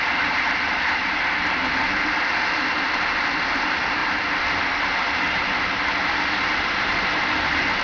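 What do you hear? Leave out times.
Passenger train carriage running at speed, heard from inside: a steady rumble and hiss of wheels on the rails that holds level throughout.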